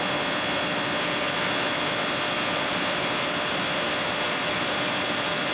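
Steady, loud hiss of an Rx11-flush canister discharging flush solvent through its rubber-tipped nozzle into a refrigerant line, cleaning acid and burnout contamination out of the system after a compressor burnout.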